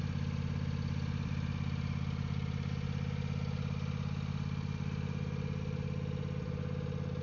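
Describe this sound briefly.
Cub Cadet XT3 garden tractor's Kawasaki engine running steadily at one even speed, the tractor standing still.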